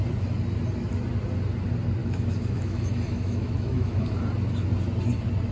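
Steady low hum and rumble, with a few faint light clicks.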